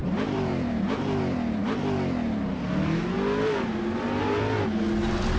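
Car engine accelerating hard through the gears: the engine note climbs and falls back at each shift, several times over, then holds at a steadier pitch near the end.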